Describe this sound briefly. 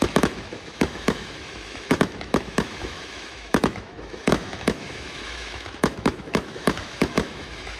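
Fireworks display: a rapid barrage of aerial firework bursts.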